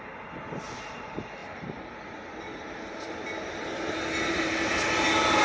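Approaching Union Pacific diesel freight locomotives: the engine drone and rail rumble grow steadily louder over the last few seconds, with a steady low tone coming up near the end. A few short knocks sound about a half to one and a half seconds in.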